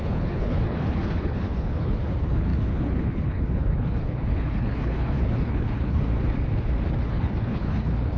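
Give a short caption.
Rental go-kart engine running hard at racing speed, heard from on board the kart, mixed with steady wind noise on the microphone.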